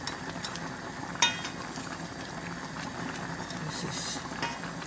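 Soup stock simmering in a metal pot while a metal spoon scoops through it, the spoon striking the pot once with a short metallic clink about one and a half seconds in.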